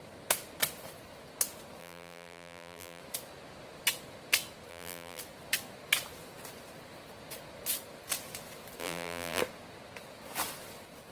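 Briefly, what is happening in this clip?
Machete chopping into a standing wooden pole.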